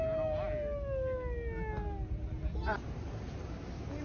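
A toddler's long, drawn-out cry slowly falling in pitch over the steady low hum of an airliner cabin, ending about two seconds in.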